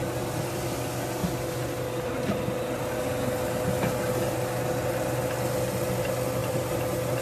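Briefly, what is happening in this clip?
Rice hulling mill running steadily with a constant hum while it hulls bamboo rice, the grain pouring from its outlet.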